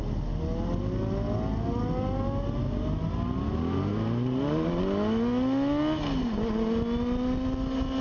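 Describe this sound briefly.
Sport motorcycle engine accelerating, heard from on the bike.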